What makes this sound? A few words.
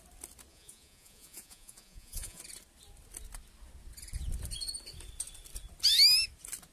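canary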